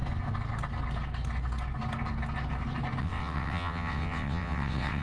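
Cruise boat's engine running with a steady low drone.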